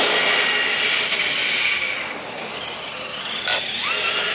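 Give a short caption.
A brushless-converted Traxxas Rustler 4x4 RC truck driven hard on asphalt. High-pitched squealing and whine rise and fall in pitch with the throttle as the motor and tyres spin up and slide.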